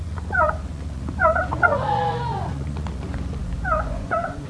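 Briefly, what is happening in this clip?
Farmyard animals calling: short, pitched cries in ones and twos.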